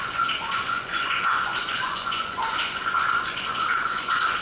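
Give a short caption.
Water dripping and trickling in irregular small drops, over a steady high held tone from the installation's self-playing reed instruments that swells and fades slightly.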